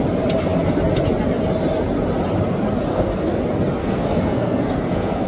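Loud, steady noise of a football stadium crowd, many voices shouting and chanting together with no break.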